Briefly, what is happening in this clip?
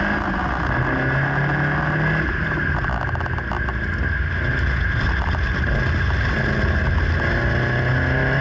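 Subaru Impreza 2.5RS's 2.5-litre flat-four engine being driven hard, its pitch climbing and dropping again and again as the driver accelerates and lifts between cones, heard from outside the car's flank with steady road and wind noise underneath.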